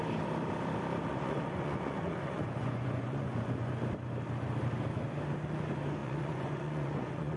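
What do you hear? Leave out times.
Motorcycle engine running steadily while riding along a road, its pitch stepping up and down a few times with speed, over road and wind noise.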